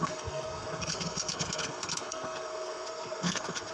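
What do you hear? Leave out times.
Stick (arc) welding.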